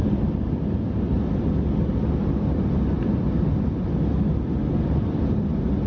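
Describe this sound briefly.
Airbus A319's IAE V2500 turbofan engines and airflow heard from inside the cabin during the climb after takeoff: a steady deep roar with a faint high hum over it.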